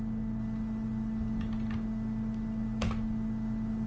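A few keystrokes on a computer keyboard, a handful of light taps followed by one sharper key press about three seconds in, over a steady electrical hum.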